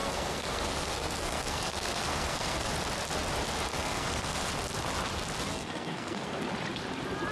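River water washing against a crumbling mud bank: a steady rushing, hissing noise with faint crackles, turning duller about five and a half seconds in.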